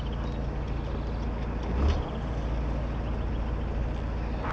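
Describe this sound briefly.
Narrowboat's diesel engine running steadily under way, a low even drone.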